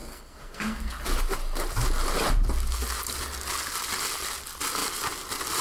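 Clear plastic packaging crinkling and rustling as small 3D-printer parts are unwrapped by hand, loudest about halfway through.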